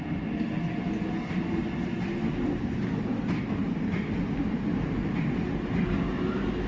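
Meitetsu 2200 series electric train pulling out of the station and running past on the platform track: steady rolling noise of wheels on rail with a faint motor tone.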